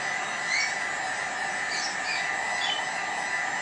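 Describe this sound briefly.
Handheld electric heat gun running steadily, its fan whirring with a constant hum as it blows hot air to dry fresh paint. Short high bird chirps sound now and then over it.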